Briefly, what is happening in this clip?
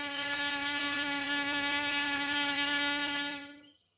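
Birds chirp faintly.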